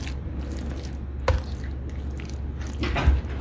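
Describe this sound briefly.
Metal spoon stirring a wet mash of shredded chicken, sweet potatoes, carrots, rice and gravy in a stainless-steel bowl, squelching and sloshing.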